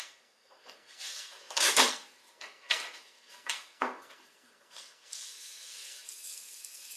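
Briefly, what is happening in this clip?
Irregular clicks, clatters and knocks of objects being handled.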